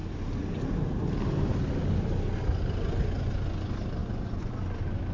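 A motor vehicle's engine running steadily nearby, a low even drone under general street noise.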